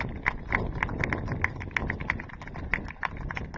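Irregular sharp taps or claps, several a second, over a low wind rumble on the microphone.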